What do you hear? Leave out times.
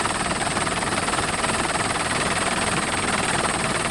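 Helicopter in flight heard from on board.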